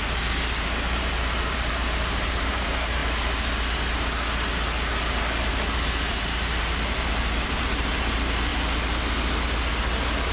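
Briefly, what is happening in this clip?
Pressure washer running steadily: a constant engine drone under the hiss of a high-pressure water jet spraying a fabric awning.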